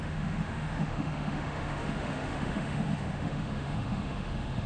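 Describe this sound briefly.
Yamaha SMax's 155 cc single-cylinder scooter engine running steadily under way, with wind rushing and buffeting over the microphone.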